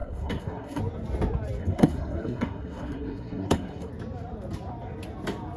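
A large fish-cutting knife chopping trevally pieces on a wooden log block: several sharp strikes at uneven intervals, the loudest about three and a half seconds in.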